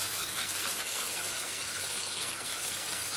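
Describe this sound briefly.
Woodworking machinery working wood, a steady hiss of cutting noise.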